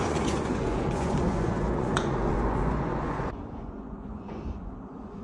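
Steady noise of road traffic coming in through an open window, with one sharp click about two seconds in. About three and a half seconds in it drops suddenly to quiet room tone.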